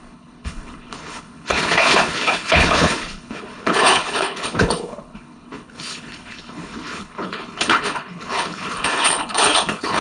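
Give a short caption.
Packaged goods being rummaged through and handled, with rustling packaging and light clinks of plastic cutlery, in several bursts.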